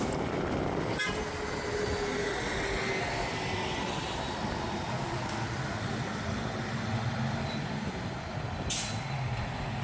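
A vintage coupe's engine running as the car drives up the road toward the listener, its low exhaust note growing louder over the last few seconds. There is a single sharp click about half a second in.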